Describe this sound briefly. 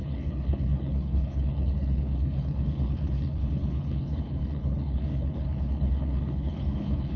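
Diesel engines of squid-fishing boats running under way, a steady low drone with several held low hum tones.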